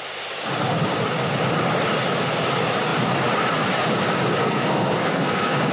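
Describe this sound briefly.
Steam locomotive sound in a shed yard.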